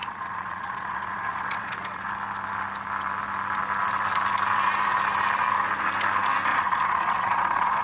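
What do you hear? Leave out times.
Märklin H0 model locomotive running on metal M-track, its electric motor and wheels giving a whirring rattle.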